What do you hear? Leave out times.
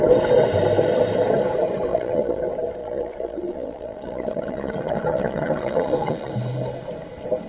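Scuba diver's breathing through a regulator, heard underwater.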